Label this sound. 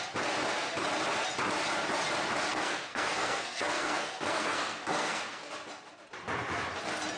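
metal tray drumming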